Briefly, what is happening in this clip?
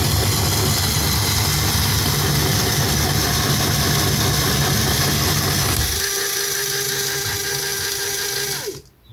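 Lego Technic electric motor running steadily, driving the front axle's gears and differential with a whirring gear noise.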